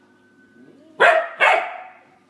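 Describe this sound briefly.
A 12-week-old Akita puppy barking at a cat.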